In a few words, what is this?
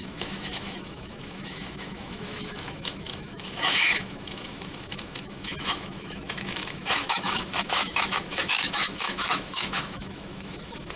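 scissors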